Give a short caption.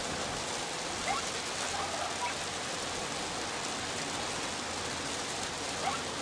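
Rain heard from inside a moving minivan: an even hiss with scattered ticks of drops, over a faint, steady low hum from the vehicle.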